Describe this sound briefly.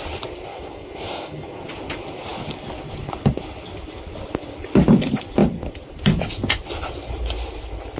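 Workbench handling sounds: plastic squeeze bottles knocked and set down on the wooden bench, with several sharp clicks and taps.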